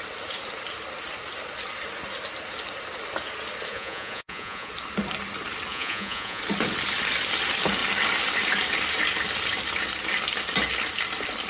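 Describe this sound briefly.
Frozen cassava chips frying in hot oil in a stainless steel pan: a steady sizzle with small pops and crackles.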